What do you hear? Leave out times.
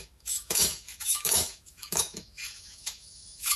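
Small metal capacitor plates and spacer washers clinking and clicking as they are handled and stacked into a home-built variable capacitor. The clicks come in irregular clusters.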